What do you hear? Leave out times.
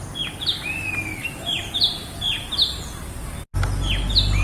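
Oriental magpie robin singing.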